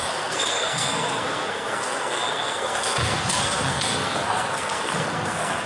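Table tennis ball knocking off bats, table and floor: a few sharp separate clicks, with one heavier low thump a little after three seconds. Two brief high squeaks are heard between them.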